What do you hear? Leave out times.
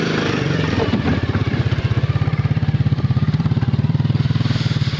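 Motorcycle engine running as it pulls a loaded wooden cart away.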